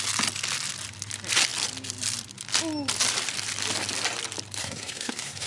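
Plastic packaging crinkling as it is handled, a rustling crackle full of small clicks.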